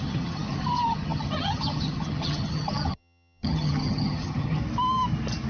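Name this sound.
animal calls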